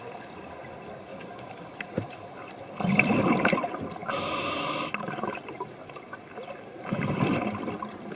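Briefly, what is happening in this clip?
Scuba diver breathing through a regulator underwater, heard through the camera's waterproof housing.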